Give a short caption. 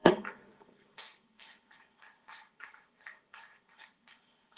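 A cornet being handled as its piston valve is oiled.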